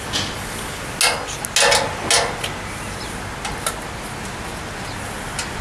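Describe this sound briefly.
Sharp metal clinks and clicks from a satellite dish's clamp bracket and mounting pole being worked by hand to adjust the dish's aim, several short knocks in small groups with pauses between, over a low steady rumble.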